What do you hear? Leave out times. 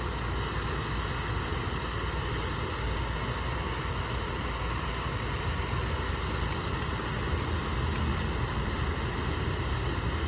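A camp stove burner running with a steady roar as water heats for cooking.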